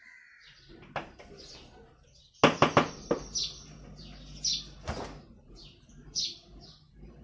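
Small birds chirping, short high falling chirps repeating every second or so. About two and a half seconds in, a quick run of sharp knocks, the loudest sound.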